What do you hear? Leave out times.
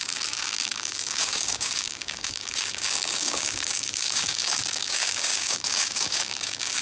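Clear plastic wrapper crinkling as it is handled and pulled off a small pink plastic toy.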